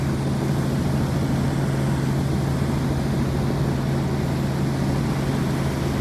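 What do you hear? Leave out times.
Helicopter in flight: a steady engine and rotor drone with a strong low hum that does not change.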